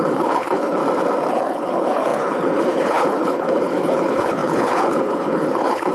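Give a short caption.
Skateboard wheels rolling on asphalt.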